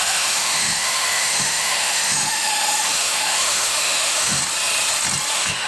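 Cordless drill spinning a cylinder hone inside a motorcycle cylinder bore: a steady whirring and scraping with a faint wavering motor whine, honing a cross-hatch into the cylinder wall. It stops shortly before the end.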